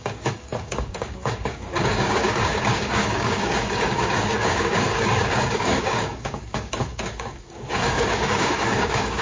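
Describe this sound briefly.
Nonstick skillet of omelet eggs shaken back and forth on an electric coil burner and stirred with a wooden spoon: the pan rattles and scrapes on the coil. It goes in three spells.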